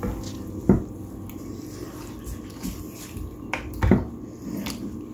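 Wooden spoon stirring sliced cucumbers and onions through liquid brine in a glass bowl: wet sloshing, with a few sharp clicks of spoon against bowl, the loudest about four seconds in.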